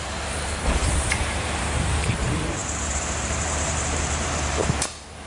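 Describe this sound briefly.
Compressed air hissing through an air chuck into an inflation valve, filling a Firestone Ride-Rite Red Label air helper spring to check it for leaks.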